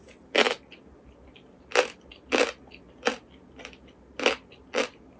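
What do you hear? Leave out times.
Crisp crunching as a piece of yellow pickled daikon (takuan) is bitten and chewed.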